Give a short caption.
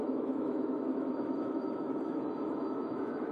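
Long train of loaded O gauge three-rail model coal hoppers rolling steadily past on the track, a continuous rolling rumble of many wheels on rail that eases off a little over the span.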